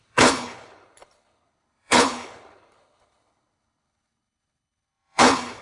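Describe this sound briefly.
A .300 Blackout AR firing subsonic 220-grain handloads.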